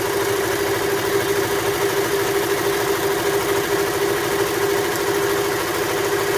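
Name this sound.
overlocker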